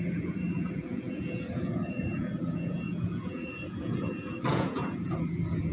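Steady heavy-machinery noise with a high beep that repeats a little faster than once a second. A single sharp knock comes about two-thirds of the way through.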